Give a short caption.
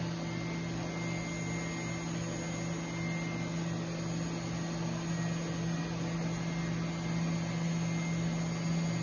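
The 12,000 rpm spindle of a 2018 Doosan DNM 4500 CNC vertical machining center running with a steady whine.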